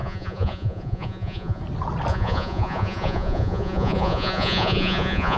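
Sea water lapping and trickling against breakwater rocks over a steady low rumble. The small splashing ticks grow busier about halfway through.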